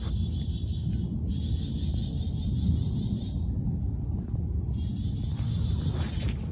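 Insects chirring in the woods: a steady high drone under a lower pulsing chorus that swells and drops out in bouts of a second or two. A few faint rustles near the end.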